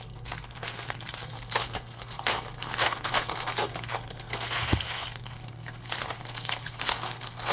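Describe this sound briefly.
Plastic trading-card pack wrappers crinkling and tearing as packs are ripped open, in irregular rustling spurts, while cards are handled and stacked. A steady low hum runs underneath.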